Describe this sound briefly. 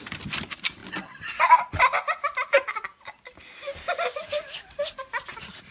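A person laughing in quick, short bursts.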